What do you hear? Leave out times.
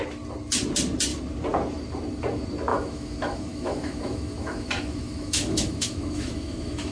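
Burners of a Blackstone propane griddle being lit.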